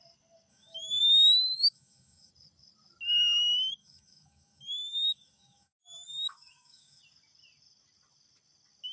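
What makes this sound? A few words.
magpie-robin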